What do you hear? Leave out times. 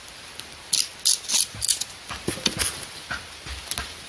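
Small campfire of dry sticks and bamboo crackling.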